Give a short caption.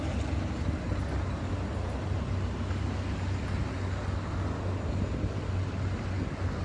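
Steady low hum and road noise of a car driving slowly.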